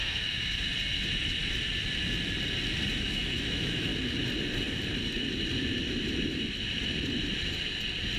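Wind rushing and buffeting on the microphone at zip-line speed, with a steady high whine from the trolley's pulleys running along the steel cable.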